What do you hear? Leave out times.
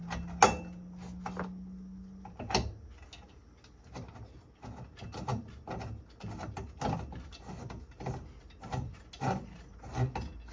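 Small metal hardware, a bolt and washer, clicking and knocking against the car's underside as it is fitted by hand: scattered sharp clicks.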